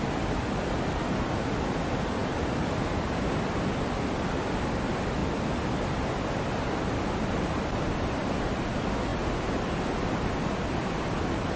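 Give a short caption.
Steady rushing water like a waterfall: an even, unbroken hiss that does not change.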